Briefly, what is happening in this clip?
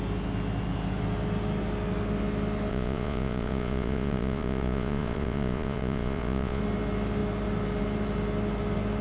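Bosch inverter heat pump outdoor unit running in its defrost cycle, giving a steady hum with several steady tones. The outdoor fan is stopped, so the running compressor is what is heard.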